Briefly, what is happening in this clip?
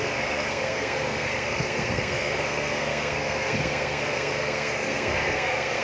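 Steady mechanical hum of room background noise, with a few faint low bumps.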